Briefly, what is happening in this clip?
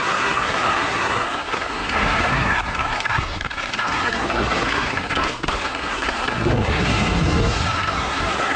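Wind rushing over the microphone during a downhill ski run, with skis hissing and scraping over firm groomed snow.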